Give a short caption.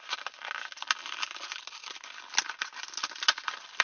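Cardboard book mailer being torn open by hand: the tear strip and flaps ripping, with dense irregular crackling and snapping of the cardboard.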